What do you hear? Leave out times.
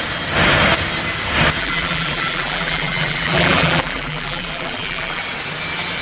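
Electric motor and gearbox of a soap-and-paint mixer running, turning its paddle in a plastic drum. Workshop metal-grinding noise rises in several brief surges over it.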